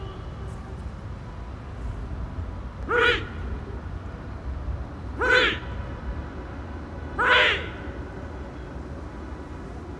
Wasteland, Anderlecht, Belgien - Echos in a Wasteland in Anderlecht
Talking to the red-brick walls: Echoes in a wild field with wedding noises in the distance
Anderlecht, Belgium, 15 October 2016, 16:49